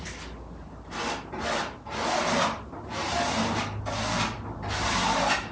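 Paint being rubbed through a silk screen stencil onto a metal bucket: about five short, faint scratchy strokes, starting about a second in.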